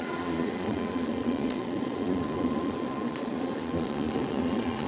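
Locomotive running along the track through a tunnel, heard from inside the cab: a steady rumble and hum with a faint whine, and a few sharp clicks spaced unevenly.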